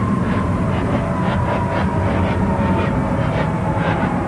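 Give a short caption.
Jet aircraft flying low overhead: its engine whine falls slowly in pitch.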